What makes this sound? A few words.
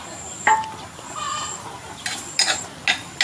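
mortar and pestle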